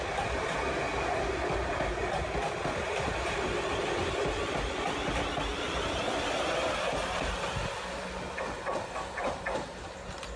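Class 444 Siemens Desiro electric multiple unit running past, its wheels clicking over rail joints. The sound fades in the last few seconds as the train moves away.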